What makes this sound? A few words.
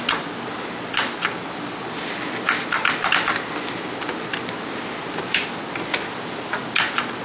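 computer keyboard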